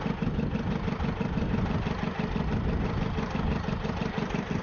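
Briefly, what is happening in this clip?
Fishing boat's engine idling steadily, with a fast, even pulse.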